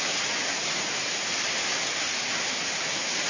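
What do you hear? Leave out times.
Heavy storm downpour of rain and hail pelting down, a loud, steady, unbroken hiss.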